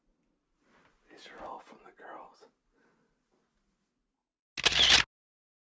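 A camera shutter click, loud and under half a second long, about four and a half seconds in, marking a cut to still photographs. A low murmured voice comes before it.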